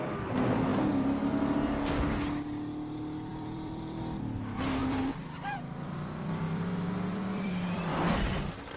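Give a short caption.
Car chase between a Ford Mustang GT 5.0 and a Chrysler 300C, two V8 cars, revved hard with the engine note climbing and dropping again and again through gear changes. Tires skid and squeal, and there are several sudden sharp knocks.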